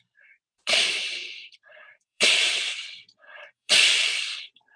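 A man whispering a long breathy 'ee' vowel over and over, about one every second and a half. Each is a hiss of air at the tongue hump held high near the roof of the mouth; it starts loud and fades. Short quiet breaths come between them.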